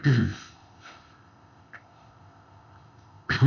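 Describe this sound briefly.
A person coughing.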